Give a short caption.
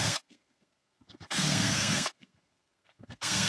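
Cordless drill boring dowel holes into a spruce board.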